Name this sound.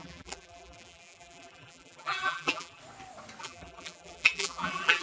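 poultry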